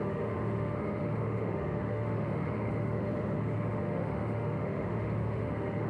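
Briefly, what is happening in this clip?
The pirate ship Victory's engines running steadily, heard from aboard: a constant low hum that holds the same pitch and level throughout.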